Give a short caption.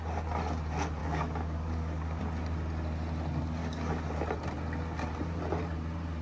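Kubota KX-033 mini excavator's diesel engine running steadily, with scattered sharp knocks and clunks from the machine now and then.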